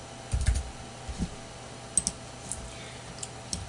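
Computer keyboard keys and mouse buttons clicking a few separate times, faintly, with a couple of soft low knocks about half a second and one and a half seconds in.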